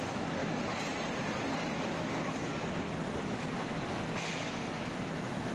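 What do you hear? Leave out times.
Pakistan Railways passenger train rolling past along the platform: a loud, steady rumble of coach wheels on the rails, with a few faint clacks.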